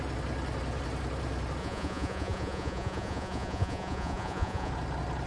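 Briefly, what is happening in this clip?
Massey Ferguson 35 tractor engine running steadily at idle.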